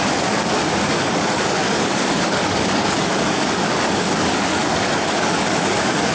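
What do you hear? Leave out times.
Koshi River in high flood, at danger level, rushing past the barrage's concrete piers: a steady, even rush of turbulent water that does not change.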